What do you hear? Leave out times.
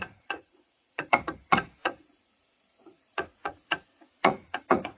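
An axe chopping into a squared wooden beam to cut a notch.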